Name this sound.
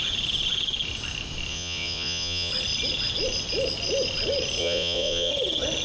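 crickets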